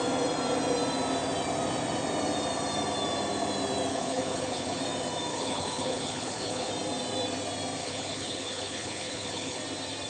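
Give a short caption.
Electrolux EWF9042R7WB front-loading washing machine spinning its drum at a steady high speed with a whine.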